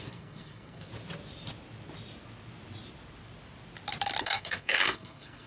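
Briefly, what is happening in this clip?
Paper sheets being handled and slid about on a table, with soft scattered rustles and taps.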